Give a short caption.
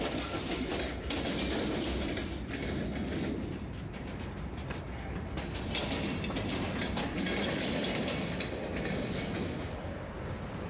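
Freight cars rolling past at close range: steady rumble of steel wheels on rail, swelling and easing as each car goes by, with a regular clickety-clack as the wheels cross rail joints.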